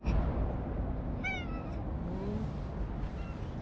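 Stray cat meowing: one short, high, slightly falling meow about one and a half seconds in, then softer cries, over a steady low rumble.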